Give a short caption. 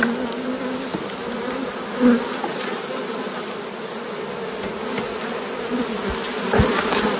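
Honey bees buzzing steadily around the hive, with a few light knocks scattered through.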